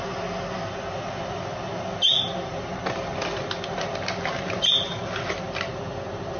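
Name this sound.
fledgling bird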